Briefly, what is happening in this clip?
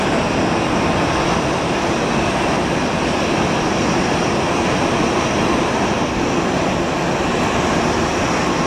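Steady jet engine roar of airliners climbing out after takeoff.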